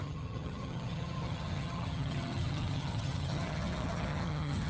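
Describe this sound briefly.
Monster truck engine revving up and down hard as the truck climbs and jumps dirt mounds and crushed cars, with a few sudden bangs along the way.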